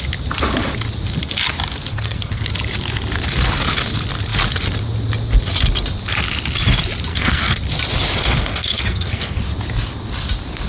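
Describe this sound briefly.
Metal tongs clicking and a paper towel crinkling under crisp fried catfish fillets as they are turned and brushed with a silicone basting brush.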